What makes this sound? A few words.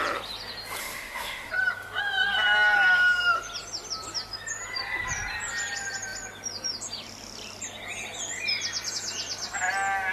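rooster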